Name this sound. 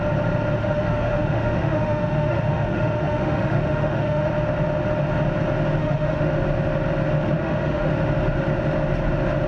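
race car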